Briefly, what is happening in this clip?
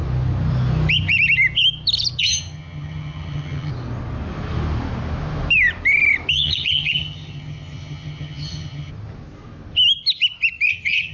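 Orange-headed thrush singing.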